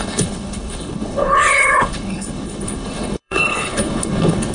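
A domestic cat gives one drawn-out meow about a second in, preceded by a single sharp click. A second, shorter high cry follows just after a brief cut.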